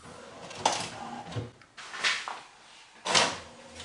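HP Photosmart 3210 all-in-one inkjet printer running its print mechanism while it prints a self-test diagnostic page: a series of separate mechanical clunks and whirs, the loudest about three seconds in.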